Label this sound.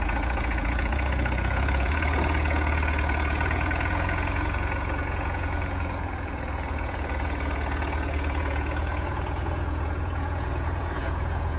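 shovel engine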